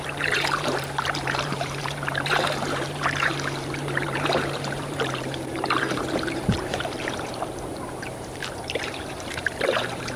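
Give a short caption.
Kayak paddle strokes dipping into calm water.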